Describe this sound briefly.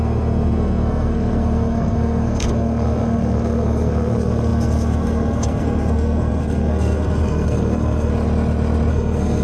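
Compact track loader's diesel engine idling steadily.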